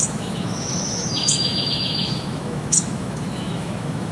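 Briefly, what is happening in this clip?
Birds chirping.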